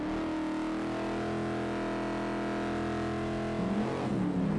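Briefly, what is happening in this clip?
Mk1 Ford Escort drag car's V8 revving hard through a burnout, its rear tyres spinning to warm them before a launch.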